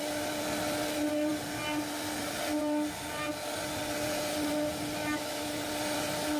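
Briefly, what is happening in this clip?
CNC wood-carving router running and cutting wood.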